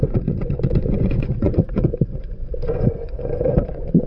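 Underwater noise picked up by a diving camera: a steady low rumble of moving water with many irregular knocks and clicks, as the diver swims with a red-spotted grouper (kijihata) struck on the end of his spear.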